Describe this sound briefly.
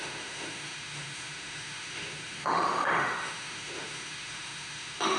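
Chicken and peppers sizzling in a hot frying pan as they are stirred with a silicone spatula.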